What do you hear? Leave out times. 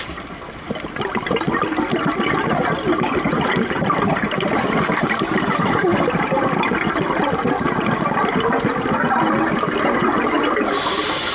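Scuba diver breathing through a regulator underwater.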